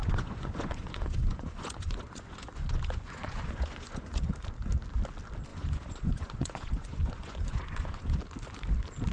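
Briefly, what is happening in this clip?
Hoofbeats of a ridden horse moving through dry grass, heard from the saddle as irregular low thumps and rumble.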